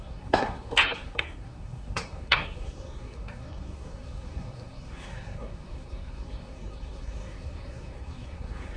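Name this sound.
crow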